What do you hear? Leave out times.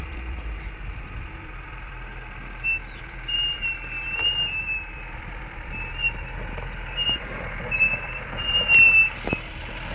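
Jeep engine running low as the vehicle comes down a steep dirt slope.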